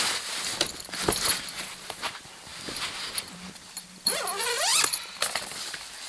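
Pop-up hub ice fishing shelter being set up: fabric rustling and several sharp clicks and knocks as the hubs are pushed out. About three and a half seconds in there is a short rising whine.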